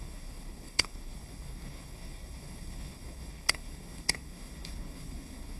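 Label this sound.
computer mouse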